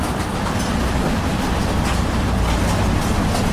Morning Rain - Arbour Hill, Dublin - Morning Rain
Morning summer rain recorded through a window opening onto small yard - July 2012, for World Listening Day